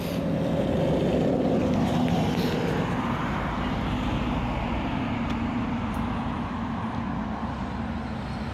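Steady engine rumble of a passing motor vehicle, swelling about one and a half seconds in and easing off slowly.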